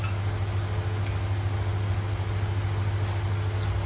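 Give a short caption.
Steady low hum.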